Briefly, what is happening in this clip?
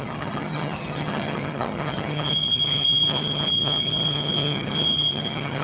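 Freight train of empty double-deck car-carrier wagons rolling past, wheels clicking over rail joints.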